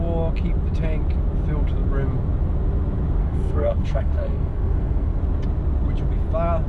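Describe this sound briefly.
A man talking over the steady low drone of a car cabin at road speed, the engine and tyre noise of the car being driven.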